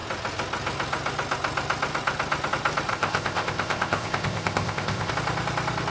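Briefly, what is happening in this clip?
Diesel tractor engine idling with a rapid, even chugging beat.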